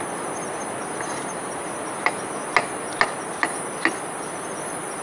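Chef's knife chopping through a cucumber onto a wooden cutting board: five sharp chops about half a second apart, starting a little over two seconds in. A steady high-pitched insect chorus runs underneath.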